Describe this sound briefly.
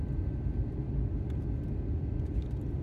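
Steady cabin noise inside an Airbus A320 on descent: a low, even rumble of airflow and the wing-mounted engines.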